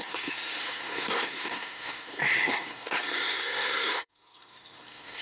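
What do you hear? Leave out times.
Rustling and scattered sharp clicks of gear and clothing being handled close to the microphone.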